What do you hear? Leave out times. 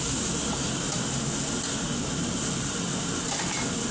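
Steady rushing noise of a commercial kitchen's wok burner flames and extraction hood fan.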